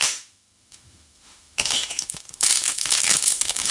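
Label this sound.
plastic wrap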